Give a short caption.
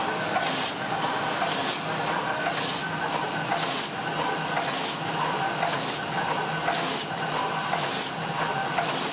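OMAS gas-pipe clamp making machine running, its vibratory bowl feeder rattling hex nuts: a steady mechanical clatter and hum.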